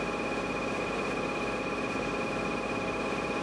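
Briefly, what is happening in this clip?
CNC lathe running, its spindle turning a plastic workpiece during a finish cut on the outside diameter.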